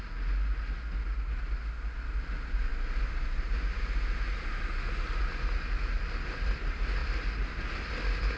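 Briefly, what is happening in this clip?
Wind rumbling on the microphone of a camera on a moving motorcycle, with a steady hum of engine and road underneath.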